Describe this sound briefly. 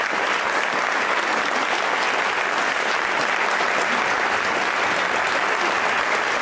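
Large theatre audience applauding at a curtain call, a dense, steady clapping that runs on without a break, with a few voices calling out above it.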